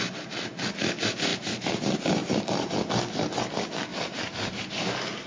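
Knife sawing through a loaf of freshly baked shokupan with a crisp crust, in quick even back-and-forth strokes about six a second. The strokes stop about five seconds in.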